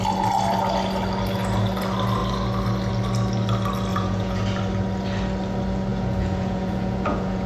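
Breast milk pouring in a thin stream from a wearable breast pump's collection cup into a glass jar, trickling steadily over a steady low hum, with two light clicks near the end.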